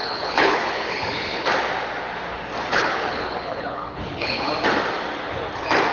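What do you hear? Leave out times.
Squash rally.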